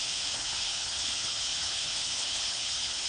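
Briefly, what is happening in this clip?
Man-made waterfall: sheets of water pouring steadily over the ledges of a tall water wall and splashing into the pool below, an even, unbroken rush of falling water.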